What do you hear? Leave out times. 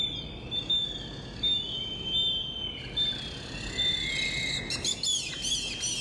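Many birds singing at once: overlapping chirps, whistles and fast trills.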